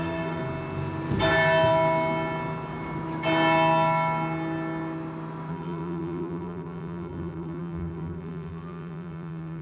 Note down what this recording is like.
An der St. Georg Kirche. Der Strassenverkehr und das Läuten der 12Uhr Glocken. At the St. Georg Church. The street traffic and the ringing of the 12o clock bells. Projekt - Stadtklang//: Hörorte - topographic field recordings and social ambiences